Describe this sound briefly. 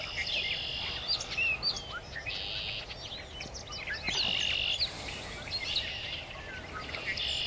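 Several songbirds singing together.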